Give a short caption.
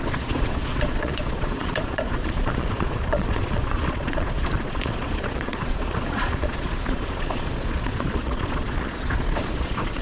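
Bicycle rolling along a dirt trail: tyres crackling over leaves and grit, with scattered sharp clicks and rattles, under a steady rumble of wind on the handlebar-mounted microphone.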